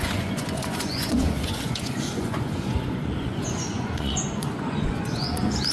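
Cat crunching dry kibble, with a few short high chirps in the background and one brief thump about one and a half seconds in.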